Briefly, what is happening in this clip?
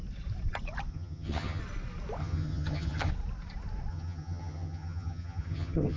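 Fishing kayak on the water.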